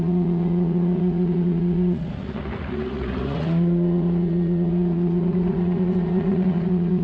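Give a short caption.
Side-by-side UTV engine running hard, its note held at one steady high pitch.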